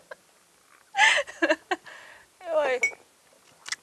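A woman's breathy gasp, then a vocal groan falling steeply in pitch, as she reacts to the burn of a shot of strong rakija. A short click comes near the end.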